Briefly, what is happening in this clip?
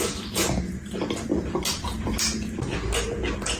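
A person chewing a mouthful of chicken chilli.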